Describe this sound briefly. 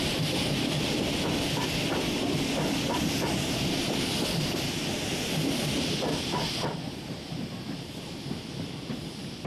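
Steam locomotive hauling a train, with steam hissing over scattered rhythmic beats.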